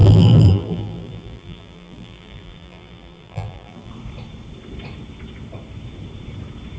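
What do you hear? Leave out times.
Thunder in a rainstorm.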